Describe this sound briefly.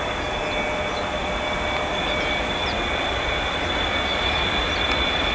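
Jet engine noise of a Boeing 777-300ER's GE90 engines on approach to land: a steady rumble with a high whine, growing slowly louder. Small birds chirp faintly now and then.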